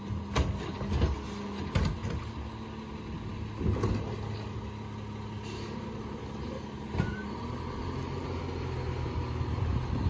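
Rear-loader garbage truck's engine idling steadily, with several clunks and knocks as plastic garbage carts are handled and banged at the rear hopper.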